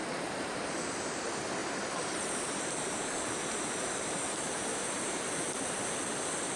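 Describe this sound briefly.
A shallow river running over rocks, a steady rush of water.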